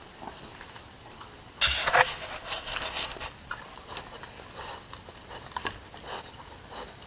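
English Mastiff puppy eating sardines off a concrete floor: irregular short chewing and mouth noises, with a louder burst about two seconds in.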